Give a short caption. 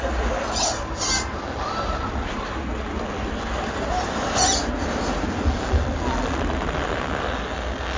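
Absima Sherpa RC scale crawler driving slowly over a wooden board, its small electric drivetrain whirring, with occasional sharp clicks and knocks as the tyres and chassis work over the boards.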